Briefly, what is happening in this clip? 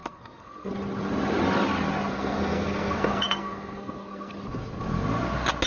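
Hard plastic objects, disposable lighters among them, cracking, snapping and crunching under a slowly rolling car tyre, in several separate bouts of sharp cracks with quieter gaps between. The car's engine runs underneath.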